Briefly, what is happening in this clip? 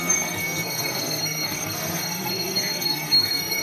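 Continuous metallic ringing of temple bells during an arati lamp offering, steady and loud, over a busy din of the crowd.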